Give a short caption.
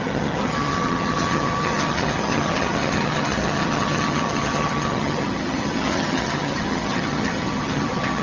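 Automatic horizontal baler running, its hydraulic power unit making a steady hum with a few held tones over it.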